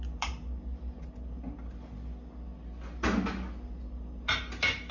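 Knife and plate knocking and scraping against a stainless steel bowl as butter pieces are pushed off into biscuit crumbs: a sharp click about half a second in, a longer scrape a little past three seconds, and two sharp knocks near the end.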